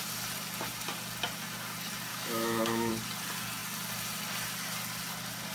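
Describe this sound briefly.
Ground bison sizzling in a frying pan, with a wooden spoon scraping and clicking against the pan as it is stirred.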